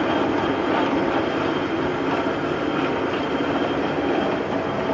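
LeBlond 18" x 102" engine lathe running under power, its 10 hp motor, headstock gearing and lead screw driving the carriage feed. A steady mechanical running noise with a thin high whine above it.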